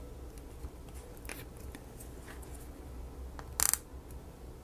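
Small miniature-kit pieces being handled: a few faint clicks and taps, with a brief cluster of sharper clicks about four seconds in and one more click near the end, over a low steady hum.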